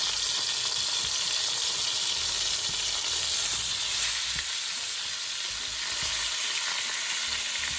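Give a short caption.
Seasoned beef ribs sizzling as they brown in hot grapeseed oil in an aluminium Dutch pot. The sizzle eases off.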